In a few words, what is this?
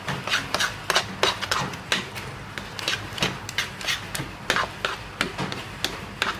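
fork and pan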